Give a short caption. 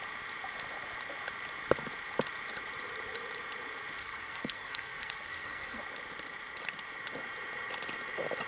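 Underwater reef ambience heard through a submerged camera: a steady hiss with a high, even hum, scattered with sharp clicks and faint crackles.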